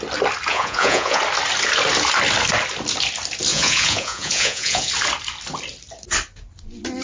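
Soapy water sloshing and splashing in a plastic washbasin in irregular bursts, as clothes are scrubbed by hand and trodden underfoot.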